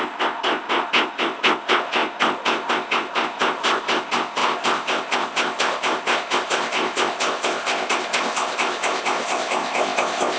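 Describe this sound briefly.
Steam locomotive 32424 Beachy Head, a two-cylinder Atlantic, working hard as it pulls a train of coaches away.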